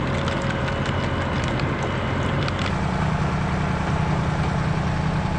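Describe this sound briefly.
Tractor engine running steadily while towing a loaded muck trailer, its note shifting a few times.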